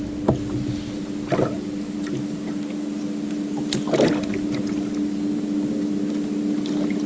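A few light knocks and clunks of gear being handled aboard a fishing kayak, over a steady low hum.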